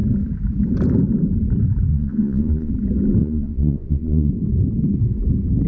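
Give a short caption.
Underwater sound of a swimmer and the water around a handheld camera: a splash as it goes under.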